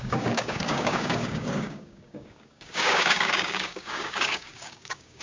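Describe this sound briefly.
Dry, curled rolls of tanning bark clattering and crackling as they are handled and stacked, in loud irregular bursts with a few sharp clicks.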